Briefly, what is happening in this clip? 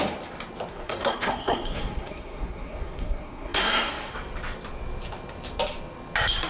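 Hammer blows chipping away ceramic wall tile and the cement wall behind it. A few scattered strikes come first.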